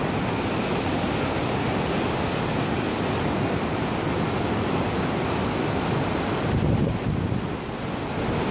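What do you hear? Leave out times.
The Budhi Gandaki river's white-water rapids rushing over rocks.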